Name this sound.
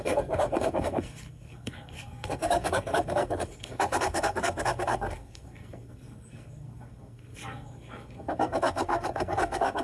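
scratch-off ticket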